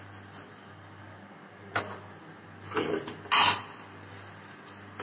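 Plastic handling noises as a refill bottle is pushed into a wall-mounted soap dispenser's housing: a sharp click about two seconds in, then a louder, longer rub of plastic about three and a half seconds in, and a small click near the end.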